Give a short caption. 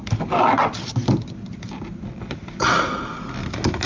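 Handling noise from a Smith & Wesson Model 15-3 revolver turned over in the hands: a few scattered light clicks and knocks.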